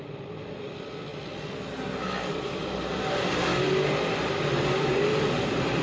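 A pack of 358 dirt modified race cars running at full throttle, their V8 engines blending into one steady drone that grows louder about one and a half seconds in as the cars pass close by.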